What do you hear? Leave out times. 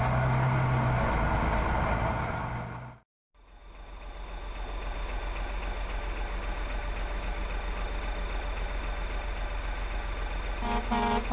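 A full-size truck engine runs steadily.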